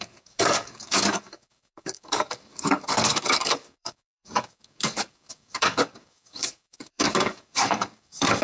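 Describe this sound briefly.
Hand metal snips cutting through thin sheet steel, in a run of short, irregular cuts with brief pauses between them.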